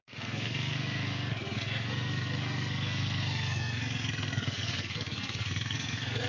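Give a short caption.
Street noise on a wet road: a vehicle engine running with passing traffic and indistinct voices of people nearby.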